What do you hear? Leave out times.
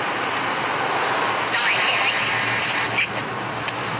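Heavy mining machines running.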